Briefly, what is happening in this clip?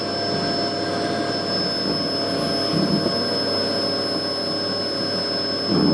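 Vacuum cleaner running steadily with a high whine as it hoovers up honeybees.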